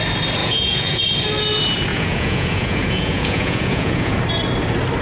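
Street ambience: steady road-traffic noise, with a few short high-pitched tones about a second in.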